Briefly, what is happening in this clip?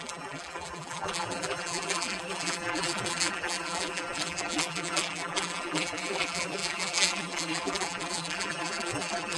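Leaf-spring steel axe head being ground on a turning grinding wheel: a steady gritty hiss with crackling ticks.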